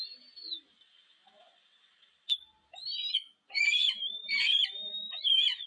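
High-pitched eagle calls: a thin gliding whistle at the start, then, after a single sharp click, a run of shrill chittering calls with wavering, gliding notes over the last three seconds.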